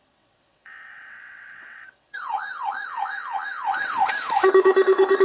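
Weather alert radios going off: a brief steady tone, then a loud wavering siren-like alert alarm repeating about twice a second, joined near the end by static and a second receiver's fast pulsing beep.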